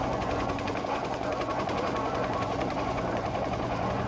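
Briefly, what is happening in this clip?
Bell UH-1 Huey helicopter hovering close by, its two-bladed main rotor beating in a rapid, even rhythm over the steady hum of its turbine.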